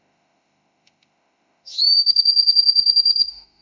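A dog-training whistle blown once in a long, loud, steady high blast of about two seconds, starting just before the middle, with a fast trill running through it.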